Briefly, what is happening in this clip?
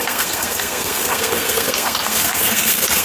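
Cassava slicer with a round bladed disc chopping cassava roots into shreds: a steady rattling run of small ticks over a low hum.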